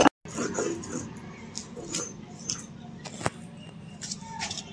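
Ginger and garlic being ground on a sil-batta, stone rolled on stone, which cuts off sharply just after the start. Afterwards only faint scattered taps and a short faint falling tone about four and a half seconds in.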